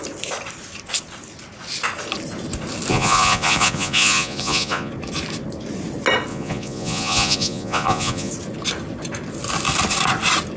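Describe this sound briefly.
Chef's knife chopping fresh dill on a bamboo cutting board.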